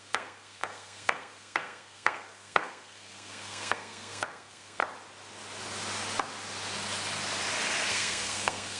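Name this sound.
knife chopping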